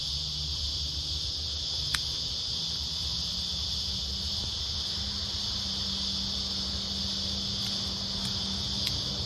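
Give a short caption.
Steady, high-pitched insect chorus in the bush. Underneath runs a low hum that shifts in pitch, and a few sharp clicks come here and there.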